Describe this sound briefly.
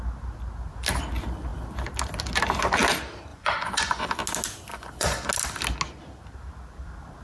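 Irregular light clicks and clinks of hand tools and metal engine parts being handled, in small scattered clusters.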